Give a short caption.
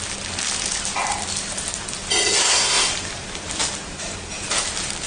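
Plastic bags crinkling and rustling as an Alexandrine parakeet and an Indian ringneck peck and dig into them for food, in a run of small crackles.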